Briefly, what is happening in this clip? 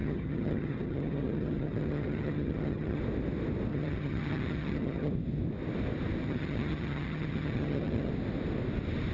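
Steady low wind rumble over a helmet-mounted camera while riding a Yamaha Ténéré motorcycle, with the bike's engine and its tyres on gravel blended into it.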